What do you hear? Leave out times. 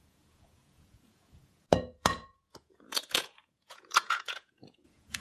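Silicone spatula stirring and scraping a thick butter and brown sugar mixture in a glass bowl.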